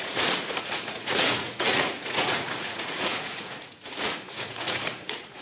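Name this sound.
plastic bag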